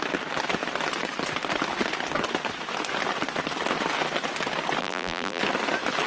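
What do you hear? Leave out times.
Steady rain falling on a surface, a dense patter of many small drops.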